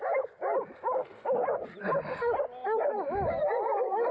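Several hog-hunting dogs baying: rapid, overlapping barks and yelps that run together into continuous wavering howls about two and a half seconds in.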